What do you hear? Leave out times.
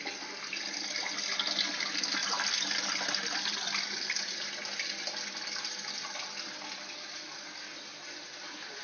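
Water pouring from a homemade waterfall filter into a turtle tank.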